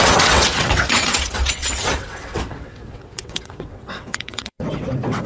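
A soda can dropping through a vending machine: a loud clattering crash that dies away over about two seconds, followed by a few light clicks.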